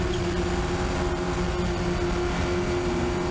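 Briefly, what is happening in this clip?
Triumph Spitfire race car's four-cylinder engine, heard onboard at racing speed.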